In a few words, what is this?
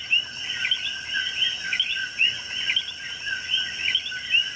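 frogs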